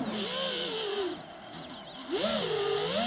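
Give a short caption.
Brushless motors and propellers of a 5-inch 6S FPV quadcopter whining, the pitch rising and falling with the throttle.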